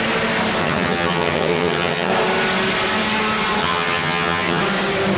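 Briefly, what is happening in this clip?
A field of four-cylinder enduro race cars running together around the oval. Their many engines overlap into one steady, loud sound whose pitches keep rising and falling as cars pass and rev.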